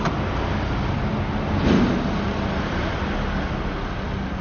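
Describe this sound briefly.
Car engine running steadily.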